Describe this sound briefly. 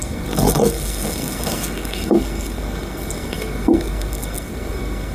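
A metal fork on a ceramic plate, cutting into a slice of glazed lemon pound cake.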